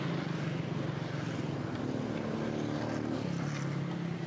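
A motor engine running steadily with a low, even hum, its pitch dropping slightly about three and a half seconds in.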